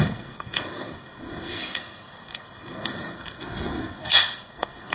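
Small clicks and handling rattles of a blade being fitted into a cordless jigsaw's blade clamp, with one sharp snap about four seconds in as the clamp closes.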